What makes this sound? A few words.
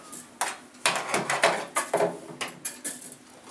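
door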